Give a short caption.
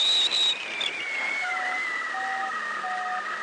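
Wind rushing past a hang glider in flight, with steady whistling tones over the rush.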